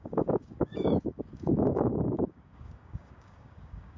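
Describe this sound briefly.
Short bird calls, many in a row and some gliding in pitch, over a faint steady rush.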